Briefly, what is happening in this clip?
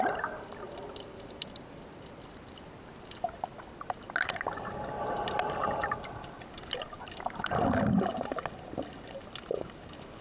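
Underwater water sounds heard through a camera housing.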